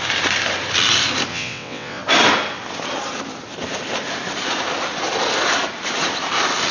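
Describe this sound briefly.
Shop rag rubbing and wiping inside the cleaned wheel-bearing bore of a steering knuckle, in uneven soft strokes.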